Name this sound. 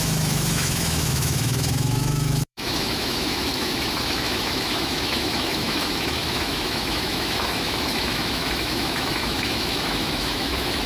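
rain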